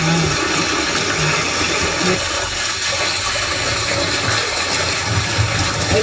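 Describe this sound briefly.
Water flowing and splashing, a steady rushing noise, as a whole goat carcass is washed by hand in a large pot of water.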